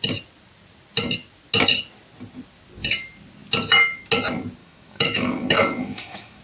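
Metal fork clinking and scraping against a ceramic plate while cutting into breaded fried chicken: faint, irregular short clinks, about a dozen, some with a brief ring.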